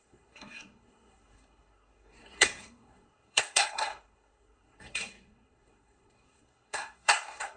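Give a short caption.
Dishes and cutlery being handled and set down.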